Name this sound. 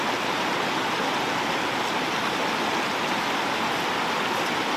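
river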